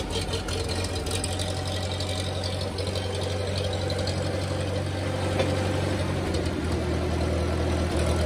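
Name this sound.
tractor engine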